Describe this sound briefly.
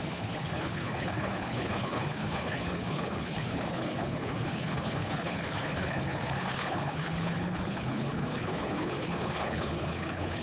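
Several stock car engines racing on a dirt figure-8 track, overlapping and revving up and down as the cars accelerate and back off through the turns.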